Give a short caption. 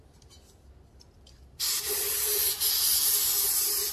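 Aerosol cleaner sprayed in long hissing blasts onto a mild-steel intake pipe to strip its pre-oiled anti-rust coating.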